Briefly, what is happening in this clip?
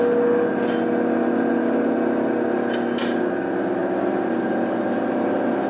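Sunnen rod cap grinder running with a steady motor hum, with clicks as the rod fixture is clamped and moved.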